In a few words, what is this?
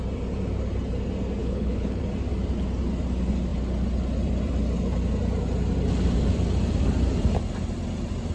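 rumble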